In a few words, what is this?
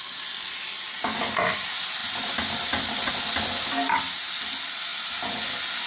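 stirring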